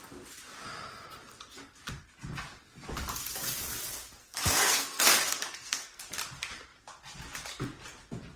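Clear plastic cover film on a rolled diamond-painting canvas crinkling and rustling as hands unroll it and smooth it flat, with the loudest rustle about four and a half seconds in.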